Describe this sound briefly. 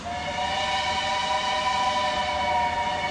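Steam locomotive whistle.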